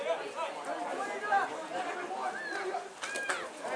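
Indistinct shouting and calling of voices across a rugby field, with a few short, sharp clicks about three and a half seconds in.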